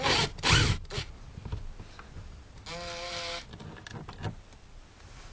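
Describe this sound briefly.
Cordless drill-driver running in four short spurts, each rising in pitch as the motor spins up, as it works the screws of a solar charge controller's mounting. Sharp knocks and clicks of handling fall between the runs.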